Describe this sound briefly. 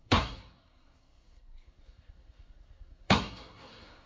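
Four handgun shots.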